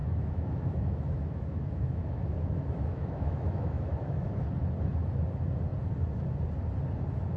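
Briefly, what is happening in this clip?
Passenger train running, heard from inside the carriage: a steady low rumble of wheels on rails and running noise.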